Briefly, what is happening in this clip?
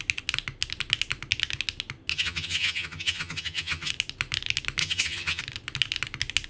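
Continuous touch-typing on a Mode Loop mechanical keyboard with Sillyworks x HMX Hyacinth V2U switches, GMK Fuji keycaps, an aluminium plate and solid mounting blocks: a dense, even stream of keystroke clacks, broken by a few brief pauses.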